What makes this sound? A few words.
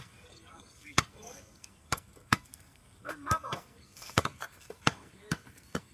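basketball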